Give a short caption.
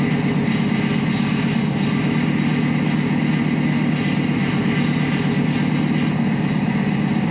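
GMC cab-over truck's engine idling steadily.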